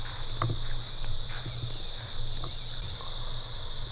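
Steady high-pitched chorus of crickets trilling without a break, over a low steady rumble, with a few faint ticks.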